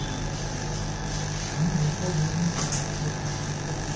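Small AC induction motor running under TRIAC speed control, giving a steady low hum.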